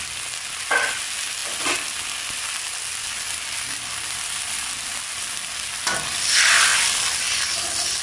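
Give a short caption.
Chili-paste sauce sizzling and bubbling in a metal wok just after a splash of water went in, with a ladle stirring and scraping the pan.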